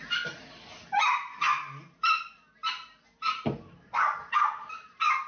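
Dog barking repeatedly in short, high-pitched barks, about two a second, starting about a second in. Partway through, one low thud of a firework bang.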